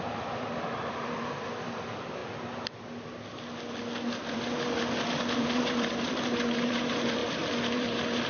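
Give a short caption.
Water flowing along a mill race.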